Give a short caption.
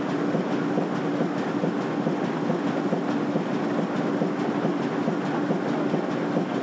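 Banknote printing press running.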